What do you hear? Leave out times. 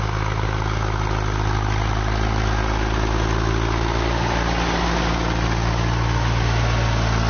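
HMT 3522 tractor's diesel engine running under load, pulling a fully loaded trolley through soft ploughed ground.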